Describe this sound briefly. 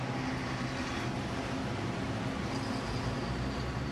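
Diesel engines of London double-deck buses running in busy street traffic. A Routemaster passes close by with its engine loud and steady.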